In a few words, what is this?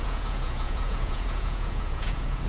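truck engine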